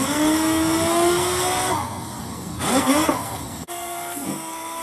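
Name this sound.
orbital sander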